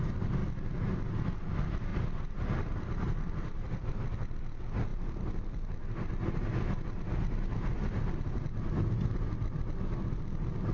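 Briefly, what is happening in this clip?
Steady road and engine noise of a car driving, heard from inside the cabin.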